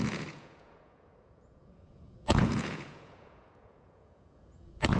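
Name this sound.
pistol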